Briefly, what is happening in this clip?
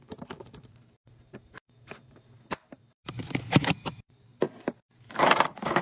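Irregular clacks and knocks of plastic bottles, yogurt cups and food containers being set into clear plastic fridge organizer bins and on the shelves.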